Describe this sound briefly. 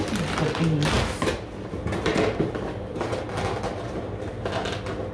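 A cardboard box being opened and handled: rustling of the flaps and several sharp knocks and taps. A steady low hum runs underneath.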